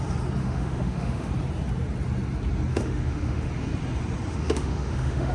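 A steady low engine hum over road-traffic noise, with a few faint clicks.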